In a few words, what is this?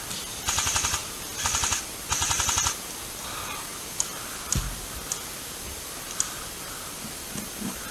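airsoft gun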